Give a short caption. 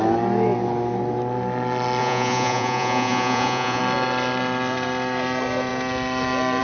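A 50cc two-stroke gasoline engine and propeller on a radio-controlled model airplane in flight.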